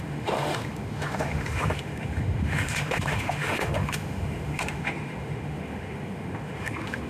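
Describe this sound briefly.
Feet wading through shallow floodwater among grass. Water splashes at irregular intervals with each step, over a low steady background.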